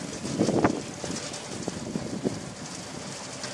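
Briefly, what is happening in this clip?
Massey Ferguson 275's four-cylinder diesel engine running steadily under field work at a distance, mixed with wind on the microphone.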